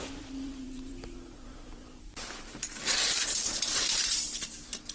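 Rustling and scraping from about two and a half seconds in, as a tape measure is stretched out across the boat's frames, over a steady low hum.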